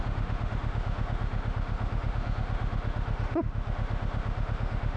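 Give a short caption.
Vehicle engine running at a steady pace with an even, rapid pulsing beat.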